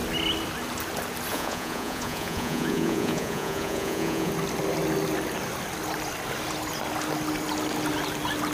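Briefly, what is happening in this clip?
Shallow water trickling along a concrete drainage channel, a faint steady wash.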